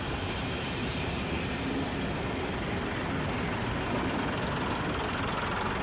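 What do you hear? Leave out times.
First-generation diesel multiple unit running slowly past at close range: a steady drone of its underfloor diesel engines mixed with wheel and rail noise as the cars go by.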